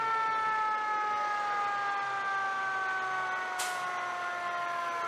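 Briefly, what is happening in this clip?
Parade fire trucks passing with engines running.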